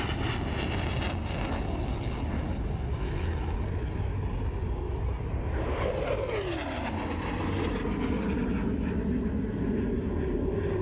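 Blue Angels F/A-18 Hornet jets flying past: a loud jet roar over a steady low rumble, its pitch dropping as one passes at the start and again as another goes by about five and a half seconds in.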